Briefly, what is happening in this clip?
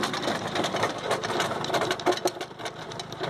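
In-field batch dehusker running: a steady machine hum under a dense crackle and rattle as nuts in their husks and dry leaves are churned by the rotating steel drum in its hopper.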